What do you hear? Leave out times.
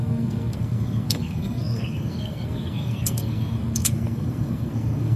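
A few faint, sharp clicks of small steel parts being worked by hand at a truck's rear axle hub, as the retaining spring clip and key of the hub nut are pried out. A steady low hum sits under the clicks.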